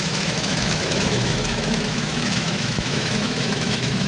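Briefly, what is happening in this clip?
N-scale model train running on the layout: a steady hum and whir from its small electric motor and wheels on the track.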